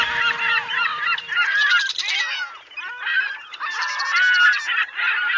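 A flock of geese honking, many calls overlapping.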